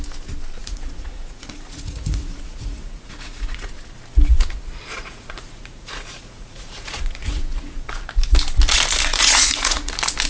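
Gloved hands handling trading cards with a few soft knocks on the table, then a plastic-foil card pack wrapper crinkling loudly and tearing open in the last three seconds.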